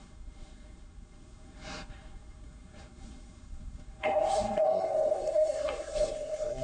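Two-tone doorbell chime about halfway through: a higher note, then a louder lower note that rings on and fades slowly.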